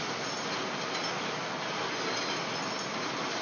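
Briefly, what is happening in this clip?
PP tape extrusion line running under test, a loud, steady mechanical din. A faint steady whine rises out of it for much of the time.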